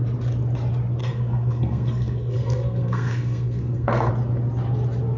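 Close-miked eating of a fried kachori: the pastry breaks in the fingers, with small clicks and wet chewing. A loud bite into the kachori comes about three and a half seconds in.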